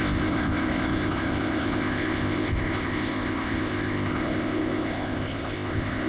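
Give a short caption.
Yamaha DT 125X two-stroke single-cylinder engine running at steady part throttle while the motorcycle is ridden, over a steady rushing noise.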